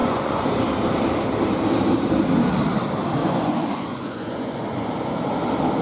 Sound effects > Vehicles
Plane Flying Overhead
The sound of N265AK, a Boeing 737-900 operating as Alaska Airlines flight 1296, passing over the Laurel Airport Parking Garage upon landing at the San Diego International Airport on October 3rd, 2025. The sound comes from a video I recorded on my Panasonic HC-V180K camcorder.